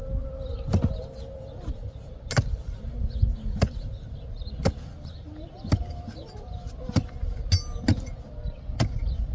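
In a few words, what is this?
impacts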